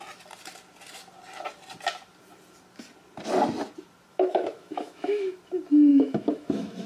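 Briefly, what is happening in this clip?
Small hard objects clattering and clinking in irregular bursts as they are handled.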